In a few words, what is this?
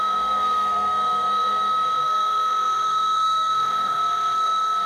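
siren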